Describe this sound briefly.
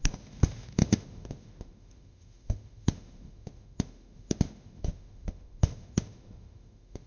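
Aerial fireworks shells bursting.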